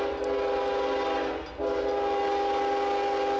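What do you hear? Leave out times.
Union Pacific diesel locomotive's multi-chime air horn sounding a grade-crossing warning: seven blasts, most of them long, with a longer pause after the first two.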